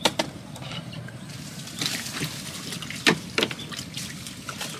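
Water splashing and trickling, with a few short sharp splashes near the start and again a little past three seconds in.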